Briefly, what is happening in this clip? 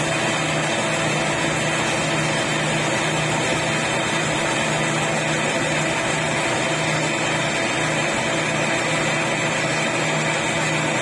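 Metal lathe running with a steady machine hum of several constant tones, its carriage travelling along the freshly reground bed under a dial indicator check.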